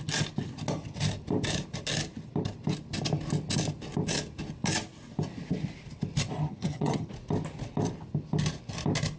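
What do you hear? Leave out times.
Raw sweet potato being slid back and forth over the steel blade of a mandoline slicer.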